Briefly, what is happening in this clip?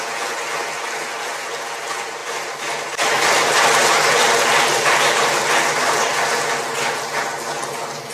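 Audience applauding in a concert hall after a piece ends.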